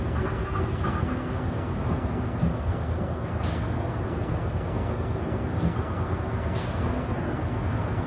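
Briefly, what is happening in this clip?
Ride noise inside a New Flyer Xcelsior XD40 diesel bus under way, a steady low rumble from its Cummins L9 engine, drivetrain and tyres.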